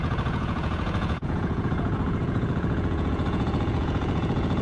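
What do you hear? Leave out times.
Outrigger fishing boat's engine running steadily while the boat is under way, a loud, even, knocking drone heard from on board.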